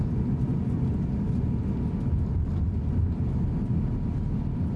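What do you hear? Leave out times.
Steady cabin rumble inside a Japan Airlines Airbus A350-900 as it taxis, from its Rolls-Royce Trent XWB engines at taxi power, with a faint steady tone above the rumble.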